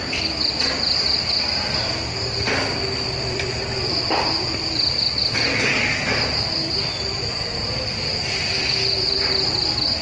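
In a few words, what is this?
squirrel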